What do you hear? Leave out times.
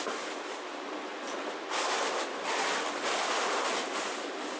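Irregular rubbing and rustling of things being handled close to the microphone, with a few light knocks.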